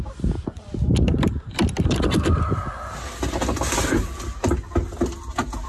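Irregular clicks and knocks over a low rumble.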